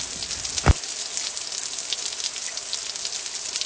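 Steady rain falling, a soft hiss full of fine drop ticks. A single short knock sounds about a second in.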